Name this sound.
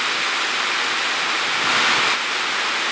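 noise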